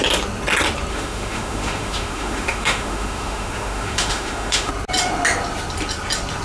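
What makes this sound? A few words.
clicks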